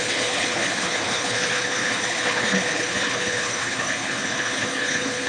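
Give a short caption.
Upright vacuum cleaner running steadily, its motor holding one steady whine, as it is pushed back and forth over carpet.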